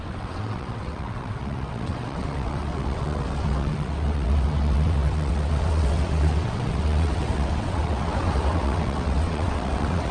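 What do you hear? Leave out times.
Road traffic noise in the rain: a steady hiss of tyres on wet road.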